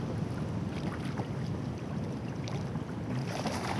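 Wind buffeting the microphone over choppy sea water lapping around a kayak, with a burst of splashing beside the hull near the end.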